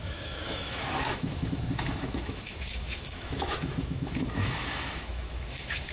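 Light metallic clicks and scrapes as a set of steel feeler gauge blades is fanned and slipped into the gap of a differential carrier to check its clearance.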